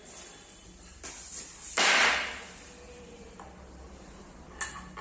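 A single sharp wooden knock about two seconds in, with a short echoing tail, as the wooden bed panel is knocked against or set down on the tiled floor; a fainter click follows near the end.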